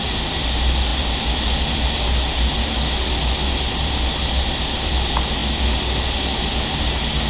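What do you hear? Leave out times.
Steady rush of high-speed air in a vertical indoor skydiving wind tunnel, with a deep rumble from its fans, heard from inside the flight chamber with the airflow buffeting the microphone.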